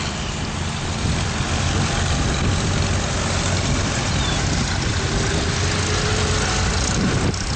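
Vintage farm tractor engines running as the tractors drive past one after another, with wind buffeting the microphone.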